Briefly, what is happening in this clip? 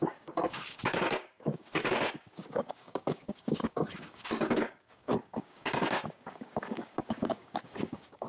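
A hammer striking the staple-setting tool of alligator belt lacing, driving the lacing staples through a rubber conveyor belt: a long series of sharp knocks at an uneven pace, some harder than others.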